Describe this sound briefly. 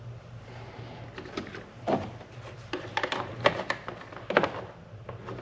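Hands handling and routing plastic-sheathed wiring and connectors under a UTV's front hood: irregular clicks, taps and crinkling rustles, with a few sharper clicks.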